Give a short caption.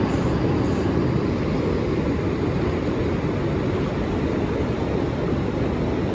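Steady rushing of a fast-flowing river, a constant deep wash of water.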